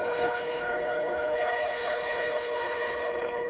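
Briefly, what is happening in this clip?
Buffalo & Pittsburgh freight train's EMD diesel locomotives passing slowly.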